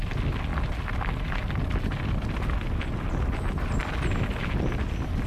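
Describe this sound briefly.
Heavy wind noise buffeting the microphone of a camera on a moving mountain bike on a gravel road.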